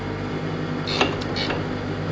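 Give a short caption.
Jones & Shipman 540 surface grinder running with the wheel spinning free and the table traversing, a steady mechanical hum.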